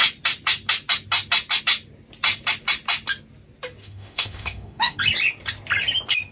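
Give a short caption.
Budgerigar chattering: scattered bursts of rapid clicking.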